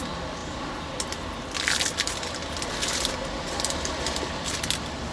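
A man chewing a mouthful of McDonald's teriyaki burger, with the yellow paper wrapper crinkling in his hands now and then, most clearly about one and a half seconds in.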